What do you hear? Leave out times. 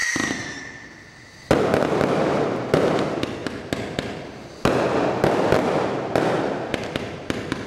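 Bright Star 2397 War Machine 224-shot compound firework barrage firing. It opens with a few whistles falling in pitch.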